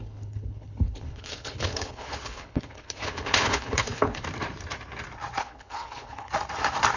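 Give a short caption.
Baking paper rustling and crinkling in irregular bursts as it is handled, laid into a white tray and folded and creased on a wooden table.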